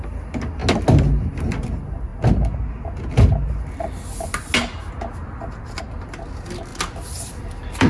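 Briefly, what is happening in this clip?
Scattered light knocks and clunks of PVC pipe and fittings being handled and test-fitted.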